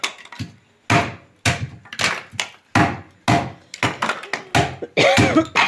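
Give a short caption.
Hatchet chopping small pieces of firewood on a wooden stump, splitting them into kindling.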